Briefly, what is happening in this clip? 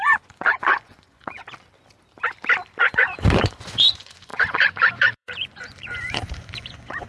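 Ducklings peeping and ducks quacking, with a few loud calls standing out.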